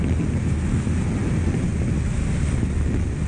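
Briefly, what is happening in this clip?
Wind rushing over the microphone of a rider at road speed, with the steady low drone of the BMW F650GS's 800 cc parallel-twin engine underneath.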